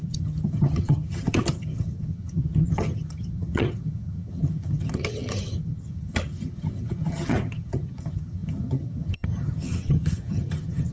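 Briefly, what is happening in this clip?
Irregular taps and knocks as a cat bats at a feather wand toy while sitting on a cardboard scratcher. After a break, a single louder thump over a low hum.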